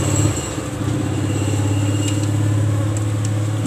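A steady low hum that dips briefly about half a second in, with a few faint ticks.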